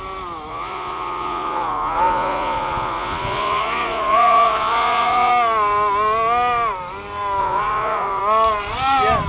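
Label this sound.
RC plane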